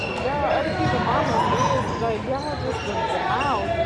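Basketball game play on a hardwood gym floor: many short rising-and-falling sneaker squeaks and a ball being dribbled, with voices in the gym behind.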